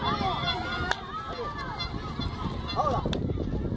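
High children's voices calling and chattering over one another, with two sharp knocks, one about a second in and one a little after three seconds.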